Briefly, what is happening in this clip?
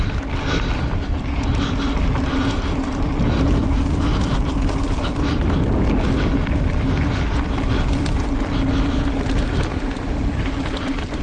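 Wind buffeting the microphone as an electric mountain bike rolls over a dirt singletrack, with a steady low hum from its drive motor under pedal assist. Tyre rumble on the dirt and short knocks and rattles from the bike over bumps.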